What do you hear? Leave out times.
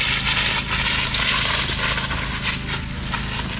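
Pesticide spray hissing from a long spray-lance nozzle and pattering through the leaves of a persimmon tree, swelling and ebbing as the lance is swept through the canopy, over a steady low hum.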